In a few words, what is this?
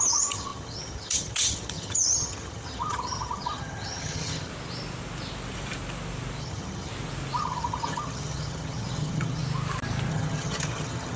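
twigs snapping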